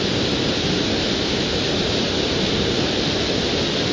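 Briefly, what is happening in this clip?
Water pouring over a low concrete weir, a constant, even rush.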